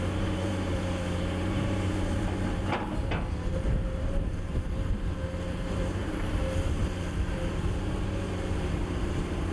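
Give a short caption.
Komatsu PC210 excavator's six-cylinder diesel engine running steadily at working revs.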